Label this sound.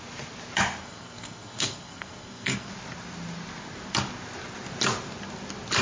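slime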